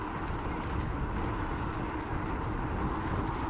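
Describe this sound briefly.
A moving vehicle: steady low rumble of road and wind noise with a faint steady hum over it.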